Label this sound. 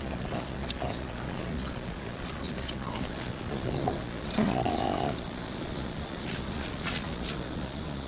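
bird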